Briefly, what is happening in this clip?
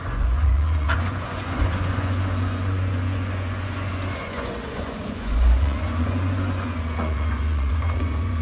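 Heavy diesel construction machinery running and revving at work.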